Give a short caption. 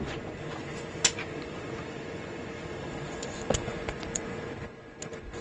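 Compaq Prolinea 4/25S desktop PC running with its case open: a steady fan hum.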